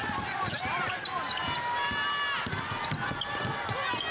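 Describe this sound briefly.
Live basketball game sound in a gym: a ball being dribbled on the hardwood court, many short squeaks of sneakers, and indistinct voices of players and spectators throughout.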